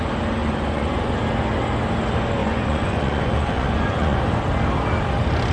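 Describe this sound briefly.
Engines of several vintage tractors running steadily as they drive past one after another in a slow procession.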